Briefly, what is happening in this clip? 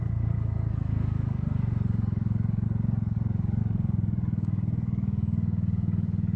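Kymco People scooter's engine running while riding, its pitch rising and falling several times as the throttle is opened and eased off.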